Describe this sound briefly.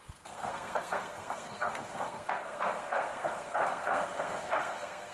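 Footsteps of several soldiers with heavy gear crossing a metal truss bridge.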